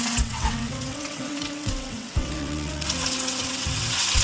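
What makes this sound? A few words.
frying pan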